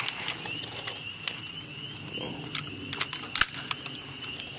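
Handling noise of a SIG Sauer MCX Rattler short-barrelled rifle: scattered sharp clicks and light metallic rattles as its controls and the shooter's gear are worked, with one louder click about three and a half seconds in.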